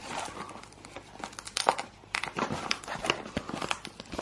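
Packaging of a bicycle stem being handled and opened by hand: plastic bag and card backing rustling, with irregular sharp clicks.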